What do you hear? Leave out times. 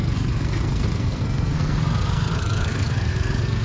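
Steady low engine rumble of street traffic.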